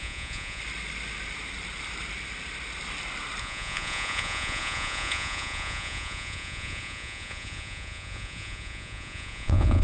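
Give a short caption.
A faint steady hiss.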